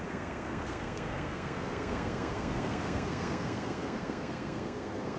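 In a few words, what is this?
surf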